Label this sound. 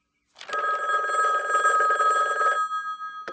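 telephone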